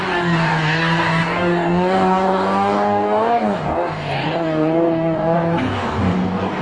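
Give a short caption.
Race-prepared Honda Civic hatchback's engine revving hard, its pitch climbing and dropping again and again with gear changes and lifts for the corners, with tyres squealing through the turns.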